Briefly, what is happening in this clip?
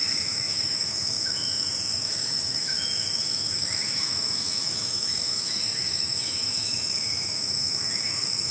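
Steady high-pitched chorus of forest insects, with many short bird calls and notes scattered through it.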